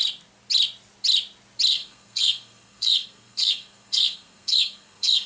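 Wild Republic Audubon plush house sparrow's squeeze-activated sound box playing a recorded house sparrow call: ten short chirps, evenly spaced at about two a second.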